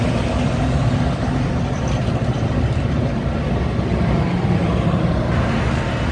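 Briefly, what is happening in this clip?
Metra bilevel commuter cars rolling past along the platform, a steady loud rumble of steel wheels on rail.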